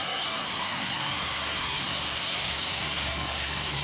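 Steady loud static hiss from an Olywiz UV6S handheld radio's speaker, with a low hum joining about a second in. It is the sound of the radio receiving a weak repeater carrier with no one speaking on it.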